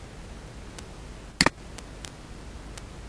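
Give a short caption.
Computer mouse button clicks.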